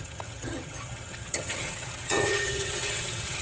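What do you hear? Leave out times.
Ground spices sizzling in hot oil in a metal kadai while a metal spoon stirs and scrapes, with frequent sharp clinks of the spoon on the pan and brief ringing from the pan.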